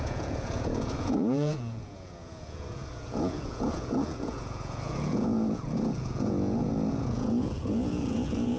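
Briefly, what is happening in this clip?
KTM SX 125 two-stroke single-cylinder dirt bike engine being revved up and down over and over under changing throttle, with brief drops in between.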